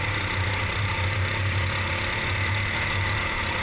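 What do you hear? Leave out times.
Go-kart engine running at speed around a lap, its pitch rising on the straights and falling into the corners again and again.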